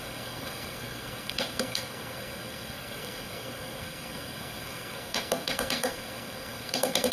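Control-panel buttons of a Mr. Coffee FTX41CP programmable coffee maker clicking as they are pressed. There are three quick presses about one and a half seconds in, then two rapid runs of about six presses each near the end.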